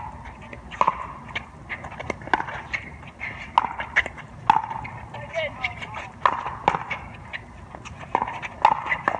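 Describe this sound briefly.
Pickleball paddles striking a hard plastic pickleball in a rally.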